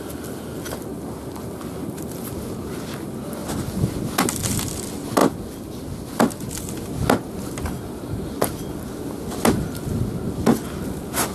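Hatchet chopping on a wooden stump block: about eight sharp, separate blows roughly a second apart, starting about three and a half seconds in, two of them lighter than the rest.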